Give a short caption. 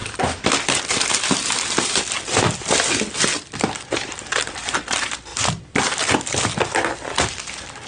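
Foil trading-card pack wrappers crinkling and tearing as Topps Chrome packs are ripped open, in a dense run of irregular crackles.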